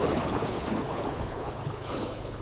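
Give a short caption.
Sea waves washing against a rocky jetty edge, a steady rushing noise mixed with wind on the microphone.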